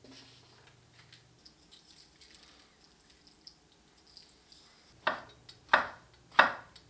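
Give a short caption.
Food sizzling in a hot pan.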